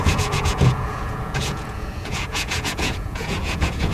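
Stiff bristle brush scrubbing paint across sketchbook paper in quick back-and-forth strokes, several a second, with a short pause midway. A couple of low thumps come in the first second.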